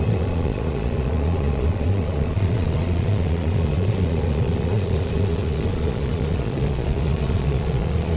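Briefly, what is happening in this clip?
Combine harvester running steadily while harvesting corn, heard from inside the cab: a constant low engine and machinery hum.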